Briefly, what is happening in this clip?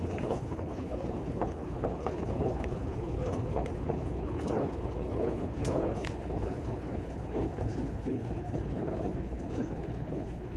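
Shonan Monorail 5000-series suspended monorail car running at speed, heard from inside the front of the car. Its rubber tyres run inside the box-shaped track beam with a steady noise, and scattered clicks and knocks come through the car body.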